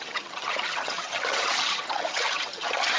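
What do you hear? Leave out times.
Shallow muddy water splashing and sloshing irregularly as someone wades through it and gropes in the mud by hand, with many small sharp splashes.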